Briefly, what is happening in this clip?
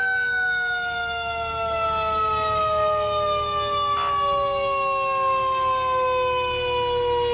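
Fire truck siren winding up in quick short rises.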